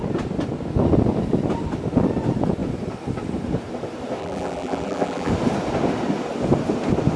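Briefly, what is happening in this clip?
Narrow-gauge Bernina Railway train running on the track, heard from an open carriage window: a steady rumble of wheels and carriages with scattered clicks.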